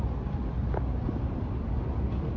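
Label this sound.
subway train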